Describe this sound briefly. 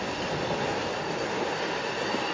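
A train passing nearby: a steady rumble with faint, steady high squealing tones over it.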